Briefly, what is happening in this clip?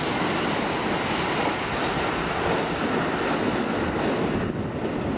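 Kintetsu limited express passing through the station at speed on the adjacent track.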